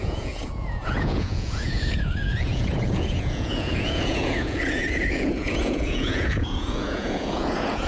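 Traxxas Sledge RC monster truck's brushless electric motor and drivetrain whining, the pitch rising and falling as the throttle is worked, over a steady low rumble.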